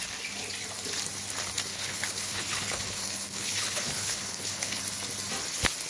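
Chopped tomatoes and onions frying in hot oil in a nonstick wok, a steady sizzle with small crackles, just after biryani masala has been added. A single sharp knock comes near the end.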